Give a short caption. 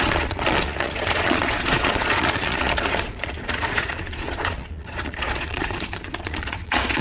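Clear plastic bag crinkling and rustling as hands handle and unwrap the turbocharger inside it.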